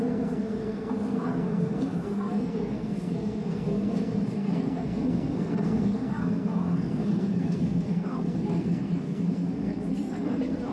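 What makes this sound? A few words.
train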